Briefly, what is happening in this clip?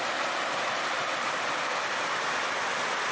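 Rushing water of a small woodland stream tumbling over rocks and a small waterfall, a steady even noise.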